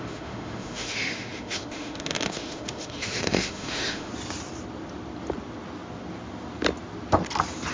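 Picture-book page being turned by hand: paper rustling and sliding from about half a second in, then a few light clicks near the end as the book is handled.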